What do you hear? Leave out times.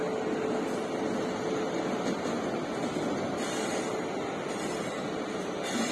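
Indian Railways WAP-7 electric locomotive moving off slowly and passing close by, a loud, steady running noise of the locomotive and its wheels on the rails.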